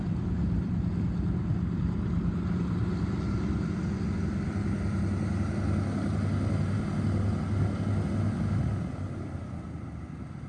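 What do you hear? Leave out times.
Twin Pratt & Whitney R-1830 radial engines of a 1942 Douglas C-47A (DC-3) running with the propellers turning, a loud steady drone.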